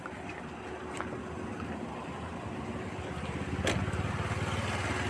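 Honda City i-DTEC diesel engine idling with the air conditioning switched on, growing louder toward the end. There is a sharp click a little past three and a half seconds in.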